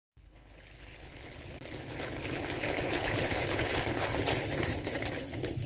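Audience applause fading in after a moment of silence, swelling to a peak midway and then dying down, over a low hum.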